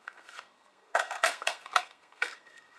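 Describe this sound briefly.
Plastic housing and bracket of a wireless outdoor PIR motion sensor being handled and fitted together.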